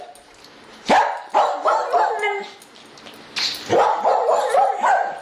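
A dog barking repeatedly in short bursts, cutting off suddenly just before the end.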